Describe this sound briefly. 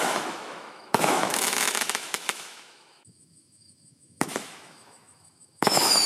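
Spook Fireworks 'Flaming Fireballs' barrage cake firing.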